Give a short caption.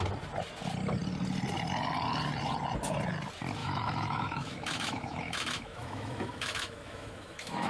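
Male lion roaring and grunting in a series of loud calls.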